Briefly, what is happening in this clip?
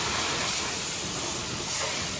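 High-pressure spray from a self-service car wash wand hitting a car's body panels, a steady hiss of water spray.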